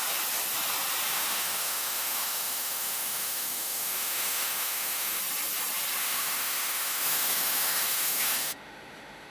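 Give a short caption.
Airbrush spraying paint.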